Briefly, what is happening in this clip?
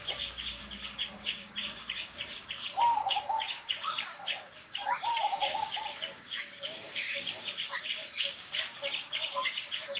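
Birds and insects in the trees.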